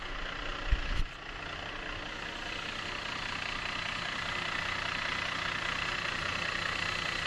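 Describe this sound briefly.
Cummins 450 hp truck diesel engine running steadily, an engine graded as a weak runner.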